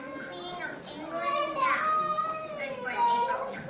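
A young girl speaking into a microphone, her words unclear.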